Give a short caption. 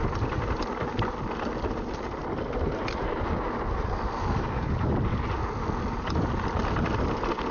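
Wind buffeting the microphone over the rumble of a Trek Powerfly FS electric mountain bike's knobby tyres rolling along a dirt trail, with scattered sharp knocks and rattles from the bike over bumps.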